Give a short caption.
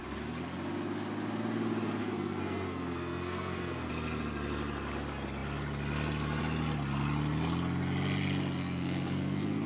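A lifted 2003 Jeep TJ's engine working it up a rocky ledge, the revs rising and falling again and again.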